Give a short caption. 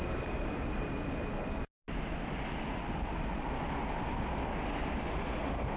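Munich U-Bahn train running through a station, heard from inside the car as a steady noise.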